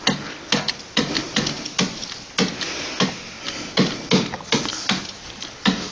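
Stylus tapping and clicking against a pen-input screen while writing out an equation by hand: faint, irregular sharp clicks, roughly three a second.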